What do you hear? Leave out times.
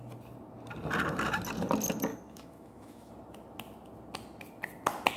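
Hand handling noise: a stretch of rustling.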